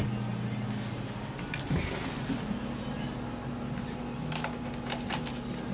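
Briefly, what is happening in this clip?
Steady low mechanical hum with a few scattered short clicks and scrapes as a metal spatula shapes gelato petals onto a cone.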